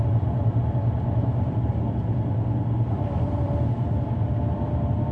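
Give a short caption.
Cabin sound of a 2004 Neoplan AN459 articulated transit bus under way, its Caterpillar C9 ACERT diesel engine running steadily.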